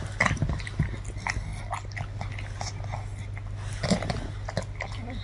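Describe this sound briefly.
A pug gnawing and chewing on a hard chew stick: quiet, irregular crunching and clicking of teeth on the chew.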